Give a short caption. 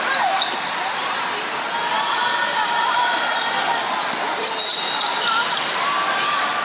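A basketball bouncing on the court during play, with the hubbub of many voices from players and spectators echoing through a large hall.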